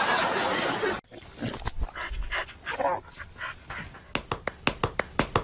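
A dog panting in short quick breaths, coming steadily at about four a second in the second half. Before it, a loud steady hiss cuts off sharply about a second in.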